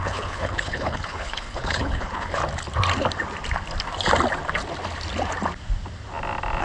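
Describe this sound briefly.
A kayak being paddled in shallow creek water: paddle strokes splash.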